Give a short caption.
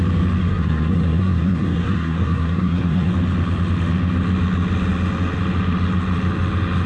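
Kubota M6040SU tractor's four-cylinder diesel engine running steadily under load as it tows a loaded trailer through mud.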